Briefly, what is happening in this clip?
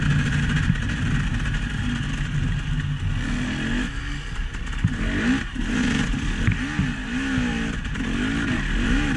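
Vehicle engine running, its pitch rising and falling as the revs change.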